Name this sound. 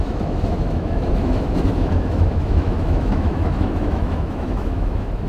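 train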